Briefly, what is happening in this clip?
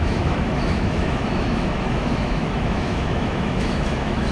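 Jan Shatabdi Express train running on the rails.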